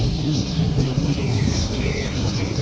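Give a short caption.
Outdoor ambience: faint, scattered chirping of small birds over a steady low background rumble.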